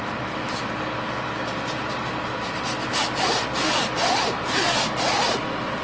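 Flat bristle brush rubbing oil paint onto stretched fabric in a run of about six quick back-and-forth strokes, starting about halfway through, over a steady faint hum.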